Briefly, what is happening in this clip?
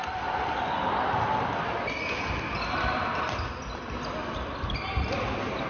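Badminton play in a large sports hall: repeated sharp racket strikes on shuttlecocks, with players' voices calling out over the hall's background chatter.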